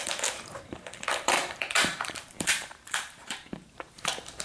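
Kitchen shears cutting through the shell of a cooked lobster tail, a string of sharp snips at irregular intervals.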